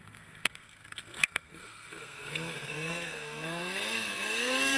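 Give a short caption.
Arctic Cat Turbo snowmobile engine revving up and down over and over as the throttle is worked through powder, its pitch rising and falling with each surge.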